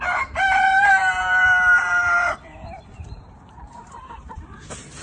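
A rooster crowing once: one loud crow of about two and a half seconds, its long note held steady before it drops away.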